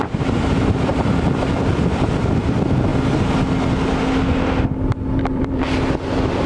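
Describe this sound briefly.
Wind buffeting the microphone aboard a cross-Channel ferry under way, over the steady noise of the ship's engines and the sea.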